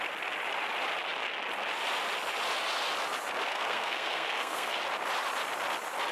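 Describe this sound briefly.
Sur-Ron Light Bee electric dirt bike with a KO Moto Factory Spec motor being ridden on a dirt trail: a steady rush of riding noise, with a faint motor whine drifting up and down in pitch as the throttle changes.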